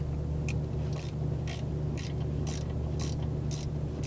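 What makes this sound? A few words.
ratchet wrench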